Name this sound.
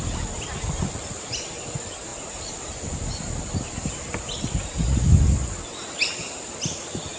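figbird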